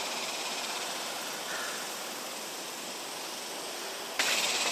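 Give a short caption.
Steady, even hiss of outdoor background noise, mostly high-pitched.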